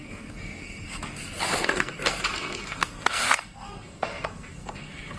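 Cordless drill-driver running in two short bursts, backing out the screws that hold the miter saw's gear housing shut, with clicks and rattles between the bursts.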